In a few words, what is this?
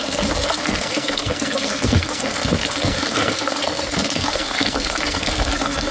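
water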